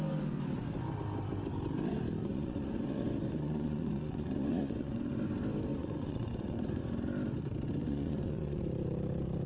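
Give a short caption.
KTM dirt bike engine heard from on board while riding a dirt trail, revving up and down through the gears, loud and steady with no pauses.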